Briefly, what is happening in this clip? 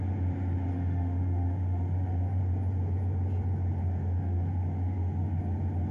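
A heavy engine running steadily, a constant deep drone with no change in pace.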